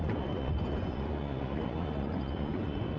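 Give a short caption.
Night city ambience: a steady low rumble of distant traffic and wind, with a few faint, sharp distant pops.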